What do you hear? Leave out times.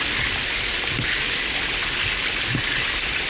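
Swollen, flooded river running steadily: an even, faint rush of water with scattered small ticks.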